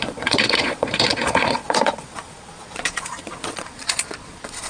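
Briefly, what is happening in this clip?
Ceramic pestle grinding dry pigment in a small ceramic mortar.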